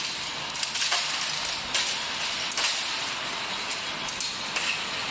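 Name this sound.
scrap metal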